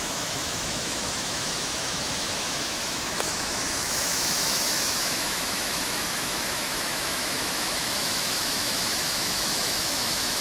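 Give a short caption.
Water released from a dam gate pouring down the concrete spillway apron and churning white into the river below.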